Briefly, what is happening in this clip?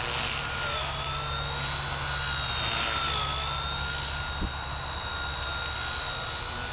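Blade mCP X micro RC helicopter flying, its electric motors and rotors giving a steady high whine that wavers in pitch as throttle and blade pitch change.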